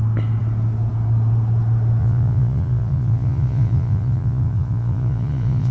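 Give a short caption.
A steady low hum, like a motor or engine running.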